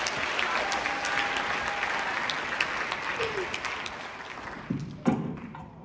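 Audience applauding, then fading out near the end, with a couple of sharp knocks about five seconds in.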